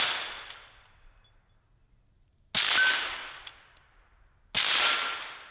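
Three suppressed shots from a Henry Frontier lever-action rifle in .22 Magnum with a SilencerCo Sparrow suppressor, spaced about two to three seconds apart. Each is a sharp pop whose echo dies away over about a second. A faint ring from the steel targets lingers after the shots.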